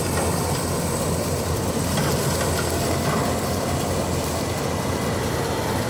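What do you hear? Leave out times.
John Deere 5310 tractor's three-cylinder diesel engine running under load while it drives a tractor-mounted combine harvester cutting and threshing wheat.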